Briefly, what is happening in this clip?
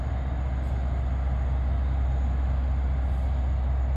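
Diesel switcher locomotive's engine running with a steady, deep rumble as it moves slowly through a rail yard. The rumble swells a few times and eases again.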